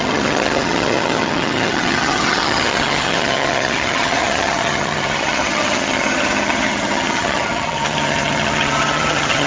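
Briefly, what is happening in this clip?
Compact tractor diesel engine running as the tractor moves past, its pitch drifting a little up and down.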